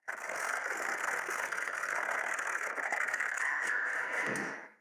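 Hacksaw with a high-carbon blade cutting steel, a steady rasping of the blade's strokes through the metal, with the blade freshly lubricated with cutting oil. It starts a moment in and stops shortly before the end.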